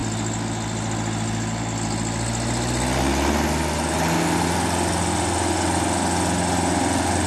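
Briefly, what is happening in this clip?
Ford 5000 tractor's diesel engine working under load as it pulls a trailer of wet gravel up a ramp, growing louder as it approaches.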